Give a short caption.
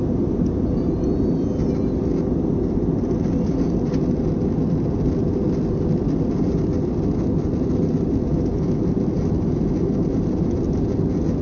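Steady cabin noise of a jet airliner in cruise flight: engine and airflow noise, deep and even, with a faint steady tone in it.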